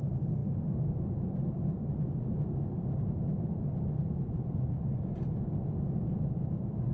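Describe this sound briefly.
Steady cabin drone of a Boeing 747-8 in its climb, heard from a window seat: the low, even rumble of the GEnx engines and the airflow over the fuselage, with a few faint ticks.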